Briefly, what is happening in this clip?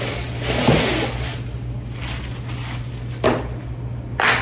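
Cloth rustling and a few sharp taps and knocks.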